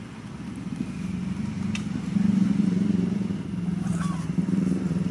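A motor engine running with a steady low hum that grows louder about two seconds in, with a few faint clicks over it.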